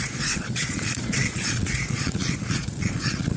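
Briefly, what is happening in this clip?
A spatula stirring scrambled eggs in a frying pan over a campfire.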